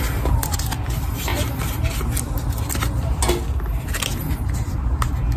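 Fingers picking at and peeling the backing liner off a strip of 3M padded adhesive tape: faint, scattered scratches and crinkles over a low steady rumble.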